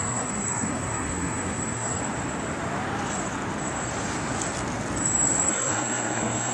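Radio-controlled speedboat running out on the water: a thin, high motor whine that comes and goes and grows louder about four and a half seconds in, over a steady rush of wind on the microphone.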